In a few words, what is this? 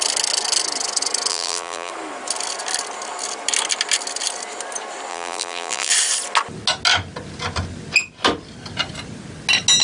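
impact wrench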